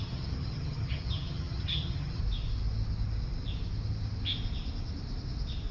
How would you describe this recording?
Birds singing, Traffic Sound, Funeral, At the roadside, Sony PCM D50+ Soundman OKM II